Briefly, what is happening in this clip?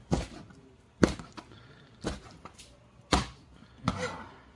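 Kitchen knife chopping raw lobster tail meat.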